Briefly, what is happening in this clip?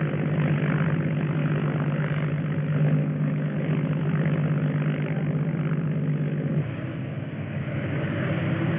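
A steady engine drone holding one pitch throughout.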